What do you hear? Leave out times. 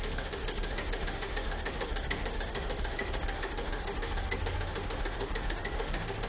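Restored Massey Ferguson 35 tractor's engine idling steadily, with an even, rapid firing beat.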